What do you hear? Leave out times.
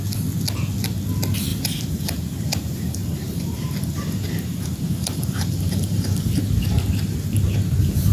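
Domestic cat chewing a mouse.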